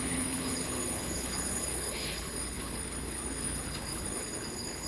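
Heavily loaded multi-axle truck's diesel engine running steadily as the truck pulls through the curve, with a short hiss about two seconds in.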